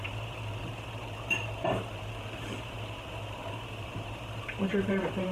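Two sharp clinks of tableware at a meal, the second and louder one just after one and a half seconds in, over a steady low hum. A short bit of talk follows near the end.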